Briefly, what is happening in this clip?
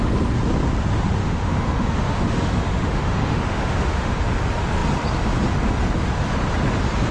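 Wind buffeting the microphone as a CSC City Slicker 3.2 kW electric motorbike rides at a steady speed on the open road, with a thin, steady high whine from the electric drive underneath.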